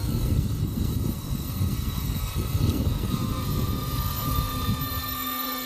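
Brushless electric motor and propeller of an FMS 1.5 m Cessna 182 model plane whining steadily at low taxiing throttle, the pitch dipping slightly just after the start. A low rumble runs underneath and thins out about four and a half seconds in.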